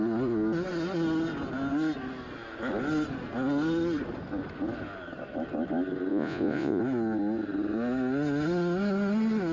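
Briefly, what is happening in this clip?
Yamaha YZ85's single-cylinder two-stroke engine revving up and down continually as the bike is ridden hard along a twisty dirt trail, its pitch climbing and dropping with each blip of the throttle.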